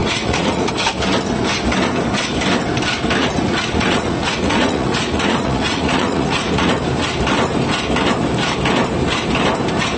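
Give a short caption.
Multi-station cold-heading machine running at speed, forming aluminium blind rivets: a fast, regular metallic clatter of forming strokes over a steady high hiss.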